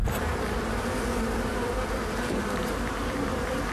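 Settled swarm of honey bees buzzing in a steady hum.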